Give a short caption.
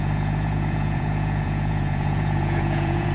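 Massey Ferguson GC1710 sub-compact tractor's three-cylinder diesel engine running steadily while its backhoe digs out a tree stump.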